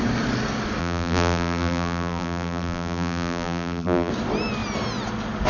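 Nursing mother cat purring with a low, steady hum. A newborn kitten gives a short, high, falling squeak about four and a half seconds in. Brief sharper sounds come about one and a half seconds in and again near the end, the loudest just before the end.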